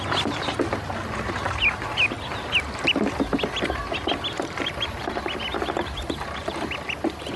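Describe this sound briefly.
Ducklings peeping in short high chirps, over frequent small taps and clicks as they dabble at a plastic water dish.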